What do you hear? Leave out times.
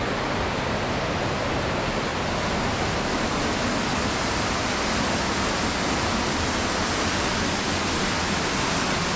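Whitewater mountain river rushing steadily over rocks.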